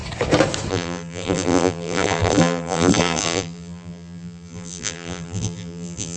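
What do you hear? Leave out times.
Handling noise as the camera is moved and repositioned and things on a kitchen counter are shifted.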